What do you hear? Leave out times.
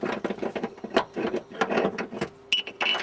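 Clinks and knocks of a steel transmission mount and its bolts being worked into place against a car's body.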